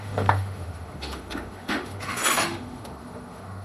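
Parts and tools being handled during hands-on repair work: a sharp knock, another about a second and a half later, and a short scraping rustle, over a low hum that drops out for a couple of seconds.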